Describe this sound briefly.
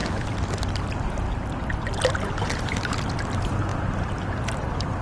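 Steady rush of a river's current flowing around a wading angler.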